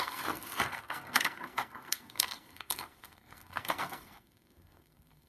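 Thin clear plastic blister tray crinkling and clicking as tiny plastic toy pieces are pressed out of it by hand, stopping about four and a half seconds in.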